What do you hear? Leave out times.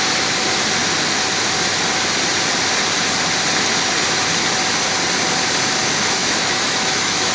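Steady rushing hiss of water jetting out of a turbine condenser during backwash, with a faint steady whine underneath.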